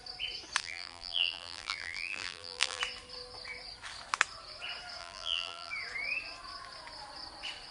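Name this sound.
rooster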